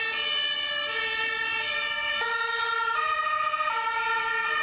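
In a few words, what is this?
siren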